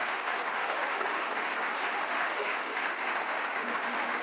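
A large audience clapping steadily, the applause continuous and unbroken.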